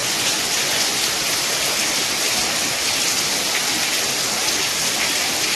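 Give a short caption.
Heavy monsoon rain pouring down steadily, with a dense patter of drops.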